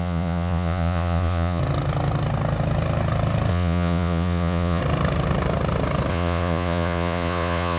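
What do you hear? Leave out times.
A helicopter approaching and coming in low overhead, its rotor beating steadily.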